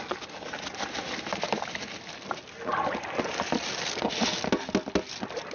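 Soaked basmati rice pouring into a large aluminium pot of boiling water and then stirred with a long metal ladle, a steady pattering, splashing wash. A few sharp knocks of the ladle against the pot come near the end.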